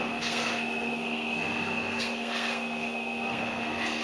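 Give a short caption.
Washing machine running: a steady motor hum made of several constant tones.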